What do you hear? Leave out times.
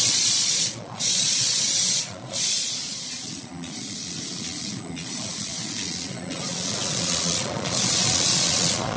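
Automatic UV screen printer for glass jars running.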